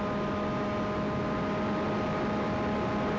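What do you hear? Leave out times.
Electric motor and propeller of an FPV flying wing, heard through its onboard camera: a steady whine at constant throttle over wind rush.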